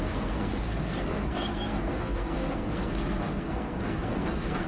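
Tosaden streetcar running along its track: a steady rumble of motor and steel wheels on rail, heard from inside the car.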